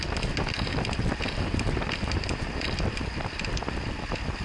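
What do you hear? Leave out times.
Wind rushing over the microphone of a camera on a road bike racing at speed in a pack, with a low rumble underneath.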